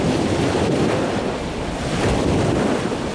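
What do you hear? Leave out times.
Sea surf breaking and washing up a sandy beach in slow swells, with wind buffeting the microphone.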